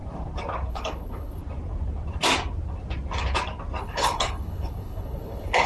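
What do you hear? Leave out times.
Irregular sharp clicks, taps and knocks of things being handled close to the microphone.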